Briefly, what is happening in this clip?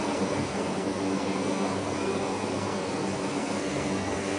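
MC-130J Commando II's four Rolls-Royce AE 2100 turboprop engines. A steady low drone is heard inside the cockpit.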